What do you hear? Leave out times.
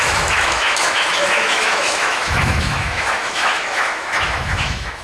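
Audience applauding.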